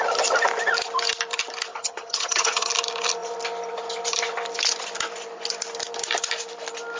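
Repeated clicks, snaps and small clatters of plastic wiring-harness connectors and clips being worked loose with pliers from an EV battery pack's modules. A faint steady hum runs underneath.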